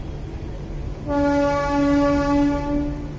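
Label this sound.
train horn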